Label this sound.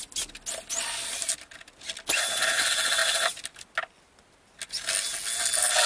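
cordless drill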